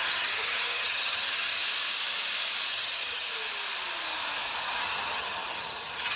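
Eastwood Contour SCT surface-conditioning tool running free with its abrasive drum spinning in the air, its motor whine rising as the speed is turned up, then falling as it is turned back down.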